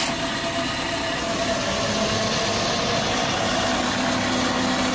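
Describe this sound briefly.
Maruti Swift petrol engine idling steadily.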